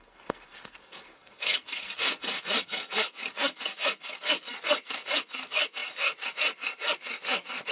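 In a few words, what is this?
hatchet, saw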